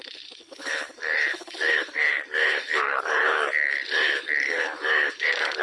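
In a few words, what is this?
bullfrog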